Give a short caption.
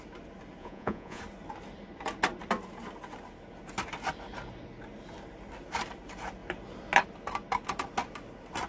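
Hand tin snips cutting a slit into a thin sheet-metal disc: an irregular run of sharp snipping clicks as the blades close, bite by bite.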